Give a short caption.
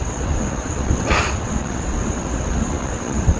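Night insects trilling: a steady, high-pitched drone, over a low rumble.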